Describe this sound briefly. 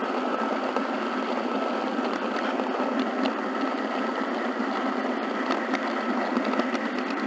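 HO scale model train running along the track, a steady mechanical whir with a faint steady whine and occasional sharp clicks.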